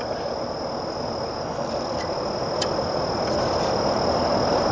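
Steady outdoor background hiss with a continuous high-pitched insect drone running through it, and a single faint tick about three seconds in.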